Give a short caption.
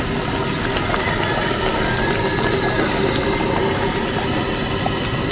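A large pot of tomato-based croaker fish stew boiling on the burner: a steady bubbling hiss.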